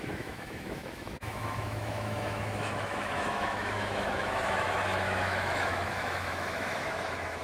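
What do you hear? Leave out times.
Low-flying twin-engine turboprop plane and helicopter passing over the beach.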